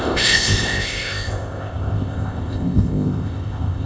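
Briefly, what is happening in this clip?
Freight cars rolling past on the rails.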